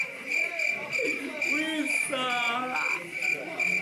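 Regular high-pitched chirping, about two chirps a second, like crickets, with a voice rising and falling in wavy swoops through the middle.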